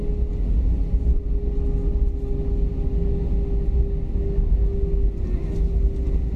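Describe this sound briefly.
Airbus A321 cabin noise while taxiing onto the runway: the jet engines run at low taxi thrust, a steady rumble with a steady mid-pitched hum over it.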